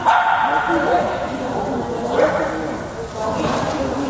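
A small dog barking several times during an agility run, with voices alongside.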